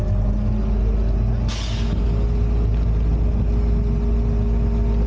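Heavy diesel engine running steadily, with a short hiss of released air about one and a half seconds in.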